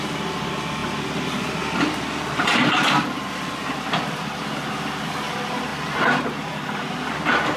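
Hitachi EX120 tracked excavator's diesel engine running steadily, broken by several sharp knocks, the loudest a short cluster about two and a half seconds in.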